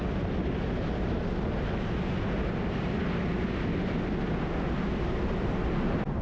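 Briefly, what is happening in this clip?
Steady low drone of a Nankai Ferry car ferry's engines running as it berths, mixed with wind buffeting the microphone on the open deck.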